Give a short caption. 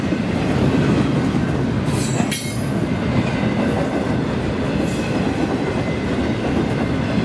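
Double-stack intermodal container train rolling past: a steady rumble of well-car wheels on the rails with clickety-clack.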